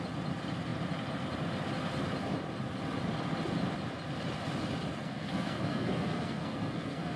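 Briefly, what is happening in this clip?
John Deere S780 combine harvesting wheat with its HD40R draper head: a steady, loud machine drone of engine and threshing drives with several held tones in it. It grows gradually louder as the combine comes closer.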